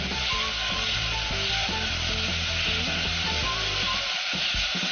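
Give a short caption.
Seasoned beef pieces sizzling steadily in sesame oil in a nonstick pot over low heat, stirred and pushed around with a silicone spatula.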